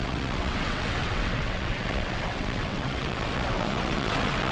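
Ocean surf washing up the beach with wind buffeting the microphone: a steady, loud rushing noise with no distinct events.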